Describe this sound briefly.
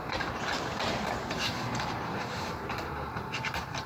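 Irregular clicks and taps of small plastic makeup items being handled and picked from a cosmetics display tray.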